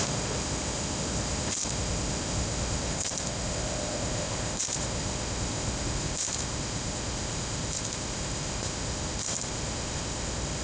Sound effects > Animals
Sound of woodworm eating wood inside a table. Recorded with a Fairphone 3 resting on the table and amplified 30 dB with Audacity. -- Sonido de carcoma o termintas comiendo madera dentro de una mesa. Grabado con un Fairphone 3 apoyado en la mesa y amplificado 30 dB con Audacity.
larva, wood-eating, madera, wood, bug, carcoma, bicho, noise, woodworm